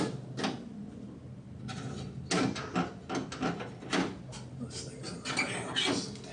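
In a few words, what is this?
car door lock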